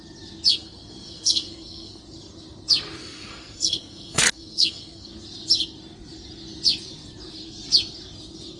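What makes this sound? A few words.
toy tractor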